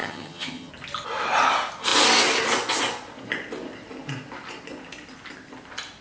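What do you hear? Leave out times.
A person slurping noodles and broth from a bowl, in four long slurps.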